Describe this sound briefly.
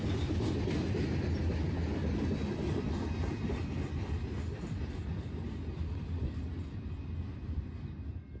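Freight train of open-top gondola cars rolling past at close range: a steady rumble with wheels clicking over the rail joints. It eases off as the last cars go by.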